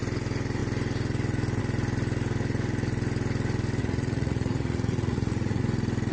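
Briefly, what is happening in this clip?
Small petrol engine of a portable water pump running steadily at constant speed, pumping water to scour peat out of a pipe.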